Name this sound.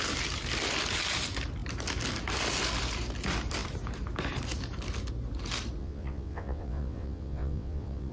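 tissue paper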